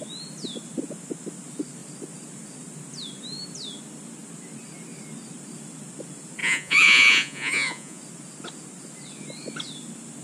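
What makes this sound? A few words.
rooster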